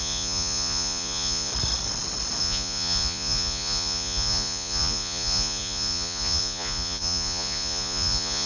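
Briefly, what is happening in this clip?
Night insect chorus: a steady high trilling.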